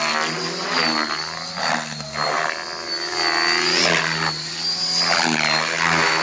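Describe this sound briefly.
Electric radio-controlled model helicopter spooling up.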